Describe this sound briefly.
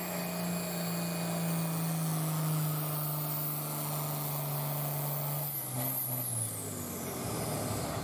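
Farm tractor's diesel engine at full throttle, pulling a weight-transfer sled down a tractor-pull track.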